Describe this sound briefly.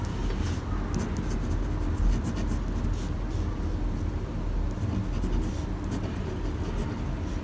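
Pen tip scratching across paper in faint, irregular strokes as cursive words are handwritten.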